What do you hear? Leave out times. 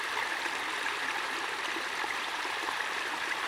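Snowmelt water running out from under a snowfield and trickling over logs.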